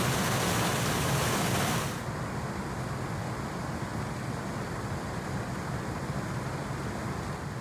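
Water pouring into a pond's overflow drain through a metal grate, a loud steady rush that cuts off about two seconds in. It gives way to a fainter steady hiss.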